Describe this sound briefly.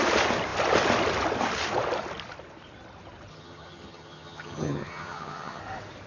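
Shallow pool of cold spring water being splashed by hand, in several separate bursts of splashing.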